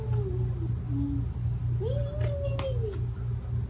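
A dog whining in high, gliding cries: a falling whine at the start and a longer whine about two seconds in that rises and then falls. A steady low hum runs underneath.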